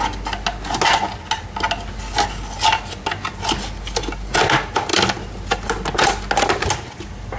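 Irregular clicks and knocks of a plastic side panel being handled and fitted back onto the casing of an HP AP5000 point-of-sale unit, with a few sharper snaps among them.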